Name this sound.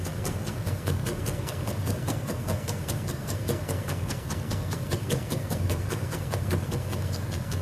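felting needle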